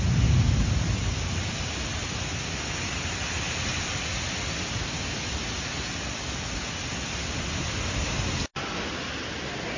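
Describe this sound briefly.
Violent rainstorm with strong wind: a dense, steady rush of torrential rain and wind.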